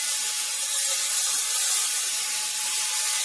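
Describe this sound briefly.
Table saw fitted with a dado blade running steadily with a constant whine, cutting dados in an MDF panel pushed through on a crosscut sled; it gets somewhat louder in a few stretches as the blade works through the board.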